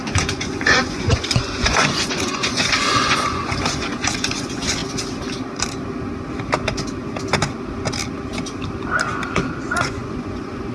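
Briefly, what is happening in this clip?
Scattered light clicks and taps, irregularly spaced, over a steady low hum.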